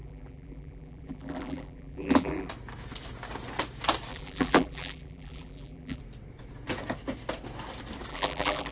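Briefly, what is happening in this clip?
2019 Topps Tribute baseball hobby box being opened and its foil-wrapped card packs pulled out and stacked: irregular crinkling, rustling and light taps of cardboard and foil wrappers.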